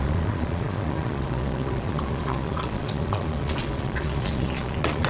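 American Bully dog eating spaghetti, with wet chewing and smacking and a scatter of short, sharp clicks from its mouth, over a steady low hum.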